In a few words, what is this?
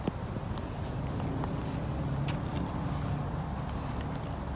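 cricket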